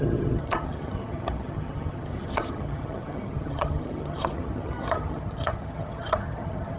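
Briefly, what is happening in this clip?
Chef's knife chopping on an end-grain wooden cutting board.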